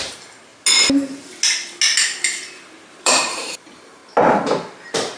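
Metal spoons clinking and scraping against glass cups and serving bowls as yogurt parfaits are layered with granola and fruit: about nine short clinks at irregular intervals.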